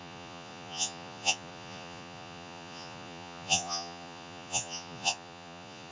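Computer mouse button clicks: about half a dozen short, faint clicks, spaced out irregularly and bunched in the second half, over faint room hiss.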